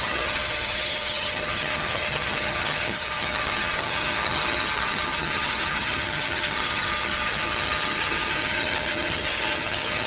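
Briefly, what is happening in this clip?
Caramba 7.0 wet/dry vacuum running steadily with a constant motor whine while dry-vacuuming a car floor mat.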